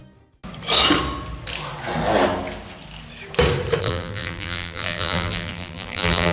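Irregular knocks, scrapes and metallic clanks of a diamond core drill and its crown bit being worked and pulled out of a freshly cored socket-box hole in concrete, starting about half a second in.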